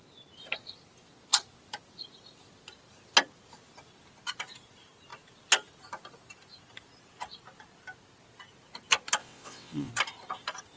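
Irregular metallic clicks and knocks of rear drum-brake parts and hand tools being handled and fitted, a dozen or so sharp taps spaced unevenly, with a brief low sound falling in pitch about ten seconds in.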